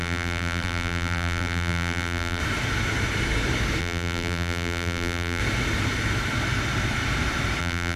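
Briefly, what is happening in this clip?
Air Tractor 502 crop duster's Pratt & Whitney PT6A turboprop engine and propeller running steadily in flight, heard from inside the cockpit. A constant high turbine whine sits over a low propeller drone.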